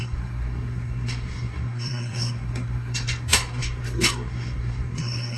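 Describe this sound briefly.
Torque wrench tightening oil pan bolts on a Ford 7.3L Godzilla engine: scattered sharp clicks.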